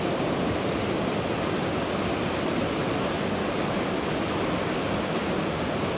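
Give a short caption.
Steady rushing of fast river rapids over rocks.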